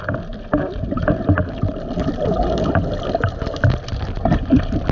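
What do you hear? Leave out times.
Underwater ambience: a muffled low rush of moving water with many sharp clicks and knocks scattered through it.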